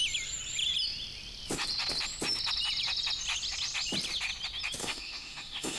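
Birds chirping and twittering in a garden ambience, with a brief buzzy trill about one and a half seconds in and a few soft taps scattered through the second half.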